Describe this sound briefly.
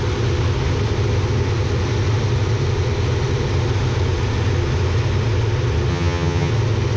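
Air Tractor 402B's PT6A turboprop engine and propeller running steadily in flight, heard from inside the cockpit: a loud, even drone with a strong low hum.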